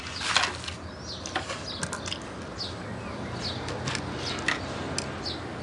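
Craft work with a hot glue gun: small clicks and handling noises as beads, paper and the glue gun are worked, with a few short high squeaks.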